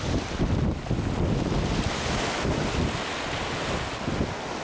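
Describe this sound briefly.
Strong gusty wind buffeting the camcorder microphone, rising and falling, over surf breaking on a beach.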